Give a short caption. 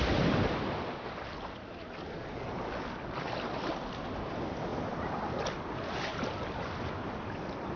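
Sea waves washing onto a sandy beach, with wind buffeting the microphone.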